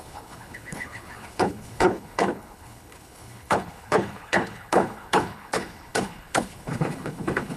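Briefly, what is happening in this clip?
Hammer nailing a board onto a wooden roof rafter. There are a few separate knocks.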